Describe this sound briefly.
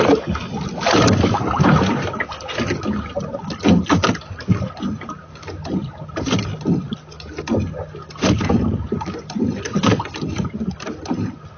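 Fishing handline being worked by hand in a small boat.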